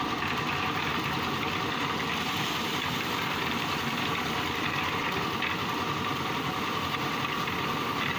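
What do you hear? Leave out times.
Small portable concrete mixer running steadily, its engine turning the drum as dried peas tumble inside in green dye.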